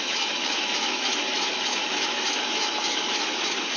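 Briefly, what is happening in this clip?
CO2 laser engraving machine running, its laser head sweeping rapidly back and forth across the bed, over a steady mechanical whir and hiss.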